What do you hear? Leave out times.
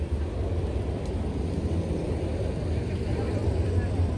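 Outdoor market ambience: a steady low rumble, with the murmur of shoppers' and vendors' voices rising now and then.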